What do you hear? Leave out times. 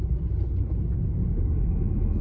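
Car cabin noise while driving.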